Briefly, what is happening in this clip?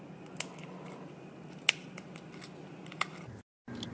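Irregular small sharp clicks and ticks of a thin metal tool against the paper-craft bathtub piece, pressing its tabs into the slots round the rim, over a faint steady hum.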